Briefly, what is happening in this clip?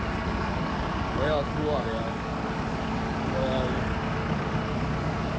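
Deutz-Fahr 6135C Warrior tractor's diesel engine idling steadily.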